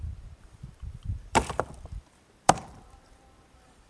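Rock knocking on rock as stones are handled and set on a dry-stone wall: a rough crunching scrape about one and a half seconds in, then one sharp clack a second later, the loudest sound.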